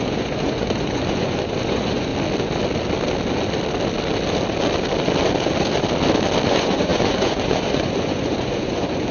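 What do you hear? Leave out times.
Triumph Tiger motorcycle on the move.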